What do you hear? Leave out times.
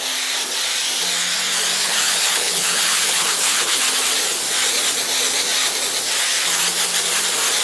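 Aerosol can of spray adhesive hissing in one long steady spray.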